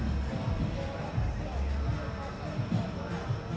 Cra. 83b ### 29a - 40, Medellín, Belén, Medellín, Antioquia, Colombia - Exterior de cancha de arena Los Alpes
Toma de audio / Paisaje sonoro grabado con la grabadora Zoom H6 y el micrófono XY a 120° de apertura en horas de la noche. Se puede percibir el sonido de la música de un bar cercano al punto de grabación, algunas personas hablando y el motor de un coche que se enciende y se pone en marcha a pocos metros del punto de grabación.
Grabador: Andrés Mauricio Escobar
Sonido tónico: Música de bar cercano
Señal Sonora: Alarma y encendido de automóvil